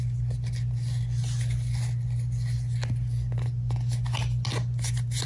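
Soft clicks and rustles of a stack of freshly opened Pokémon trading cards being slid and rearranged by hand, over a steady low hum.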